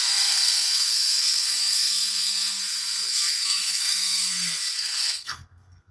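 Small corded handheld power cutter with a spinning disc cutting a plywood sheet along a straightedge guide: steady cutting noise with a high whine through it, which stops suddenly about a second before the end.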